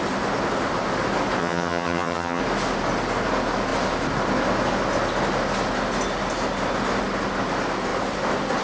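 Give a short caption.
Loaded intermodal freight wagons carrying lorry trailers rolling past as the train departs, a steady rumble of wheels on rail that grows slightly louder.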